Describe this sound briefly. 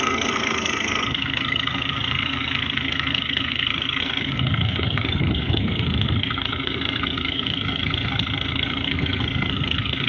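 Engine of a truck-mounted air compressor running steadily under load, with the rush of compressed air driving water and sludge out of a borewell. The sound shifts abruptly a few times without stopping.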